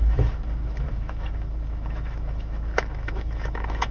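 Cardboard pizza box being handled and opened by hand, its flaps giving scattered light taps and clicks, two sharper ones near the end, over a steady low rumble inside the car.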